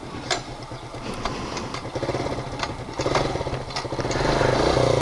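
Motorcycle engine running, with a few light clicks; the engine grows a little louder between about three and five seconds in.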